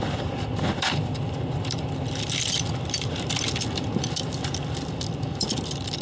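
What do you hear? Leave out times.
Light metallic clinks and rattles of a steel chain and anchor rigging being handled.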